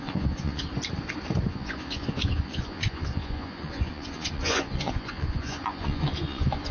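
Close-miked chewing and mouth sounds, with scattered light clicks and scrapes of fingers mixing food on a steel plate. One sharper click about four and a half seconds in.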